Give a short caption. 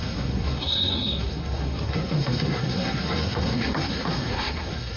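Soya chaap and sliced onions sizzling in oil in a large metal pan, with a steel ladle scraping and clattering against the pan as the pieces are stirred.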